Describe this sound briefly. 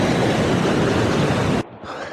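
Loud, steady rush of a turbulent mountain river pouring through rocks.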